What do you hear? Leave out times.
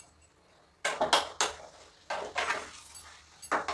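Marinated chicken frying in a nonstick pan of hot oil.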